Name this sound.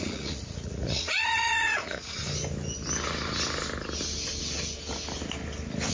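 kitten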